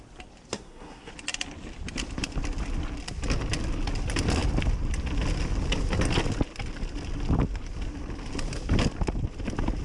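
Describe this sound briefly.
Mountain bike riding down a rough dirt and gravel trail: tyres rumbling over the ground and the bike rattling and clattering on bumps, with a low rushing noise.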